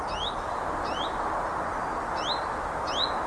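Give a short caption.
Small songbird singing outdoors.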